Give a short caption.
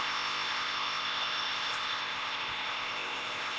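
Metal lathe running steadily, a constant motor-and-gear hum and whine with a hiss, as the turning tool takes a light finishing cut on a large round workpiece after a spindle speed change.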